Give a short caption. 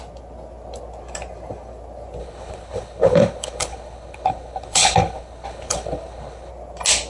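Irregular sharp clicks and taps of tweezers and fingertips working double-sided adhesive tape onto a phone's metal mid-frame.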